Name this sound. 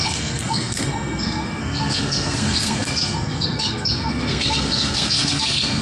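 bird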